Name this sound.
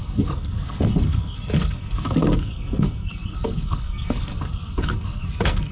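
footsteps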